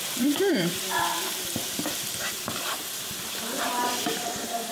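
Chopped onions sizzling in a skillet while a wooden spatula stirs them, scraping and clicking against the pan. A brief voice sound comes about half a second in.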